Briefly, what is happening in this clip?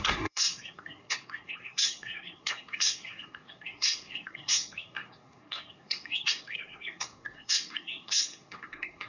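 Budgerigar chirping and warbling.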